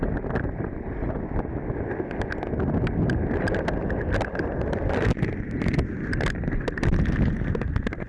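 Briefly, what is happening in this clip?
Rushing, splashing water and wind buffeting the microphone of a camera mounted on a sea kayak as it is tossed about in surf, with many sharp splash clicks.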